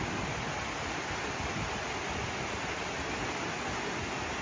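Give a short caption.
Waterfall pouring down a rock face into a pool.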